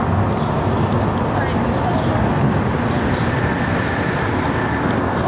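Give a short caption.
Steady city street traffic noise, with cars driving past.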